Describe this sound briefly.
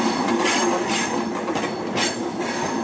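High Speed Train (InterCity 125) passing through the station, its coach wheels clicking rapidly over the rail joints. In the later part the clicking gives way to a steadier sound with a high-pitched wheel squeal.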